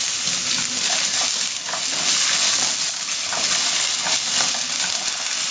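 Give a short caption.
Sliced potatoes sizzling in oil in a nonstick frying pan as they are stirred and turned with wooden chopsticks: a steady frying hiss with frequent small crackles and the light clatter of the chopsticks against the pan.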